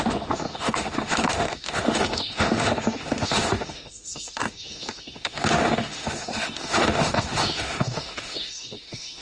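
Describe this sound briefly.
Knife point scraping and clicking against a hard plastic chlorine-tablet dispenser as holes are pierced in it: irregular scrapes with sharp clicks.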